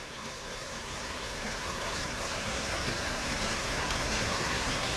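Small woodland stream running: a steady rush of flowing water that swells in over the first two seconds or so.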